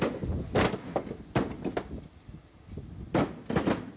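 Bricks being thrown one after another onto a pile of bricks in a tipper van's bed: a run of sharp clacks and knocks of brick on brick, with a short lull a little past the middle.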